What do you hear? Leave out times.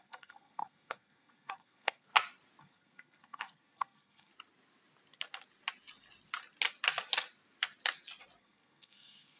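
Clear plastic snap-lid boxes being handled and opened, and bubble wrap crinkling in the hands.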